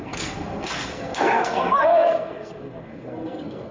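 Steel rapier and dagger blades clashing several times in quick succession during a fencing exchange, with sharp clinks in the first two seconds and a short voice shout about two seconds in.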